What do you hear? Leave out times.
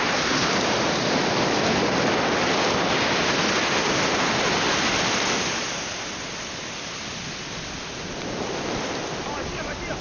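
Ocean surf breaking and washing up the beach, swelling and fading in two long surges, with wind buffeting the microphone.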